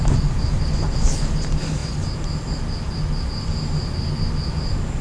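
A cricket chirping in a steady, rapid, high-pitched pulse of about five chirps a second, which stops shortly before the end. Under it runs a low hum, and there are a few faint handling clicks in the first two seconds.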